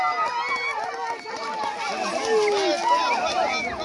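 A crowd of many people shouting and calling out at once, their voices overlapping with no break.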